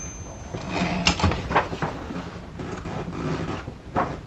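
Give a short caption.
Olivetti Lettera 33 portable manual typewriter being handled while paper is squared up and the margins set: scattered mechanical clicks and clacks of the carriage and its levers.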